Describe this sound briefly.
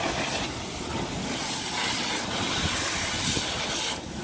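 Water from a garden hose.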